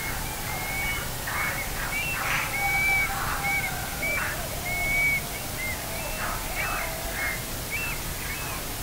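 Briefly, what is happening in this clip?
Dawn chorus of several birds: many short chirps and brief whistled notes overlapping throughout, over a steady low background hum.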